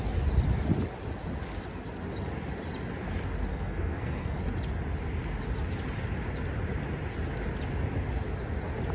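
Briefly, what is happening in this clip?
Steady low rush of a flowing creek.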